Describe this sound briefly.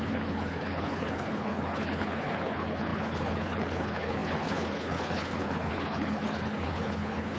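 Diesel engines of a Hitachi 870 long-reach demolition excavator and a smaller excavator running steadily: a constant low hum under an even wash of machine noise.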